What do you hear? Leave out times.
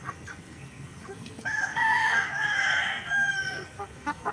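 Chickens clucking in short calls while feeding.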